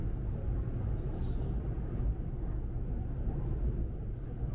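Subway station ambience: a steady low rumble with indistinct voices in the background.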